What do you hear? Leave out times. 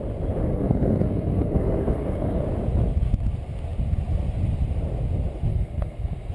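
Wind rushing over the microphone of a pole-held camera in flight under a tandem paraglider.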